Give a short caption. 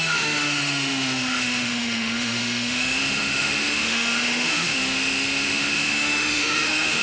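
Pit bike's small single-cylinder engine running hard on board, its pitch swelling up and down through the corners, with four sharp dips at gear changes.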